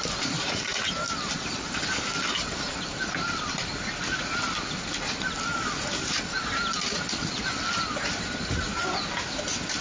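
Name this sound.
bamboo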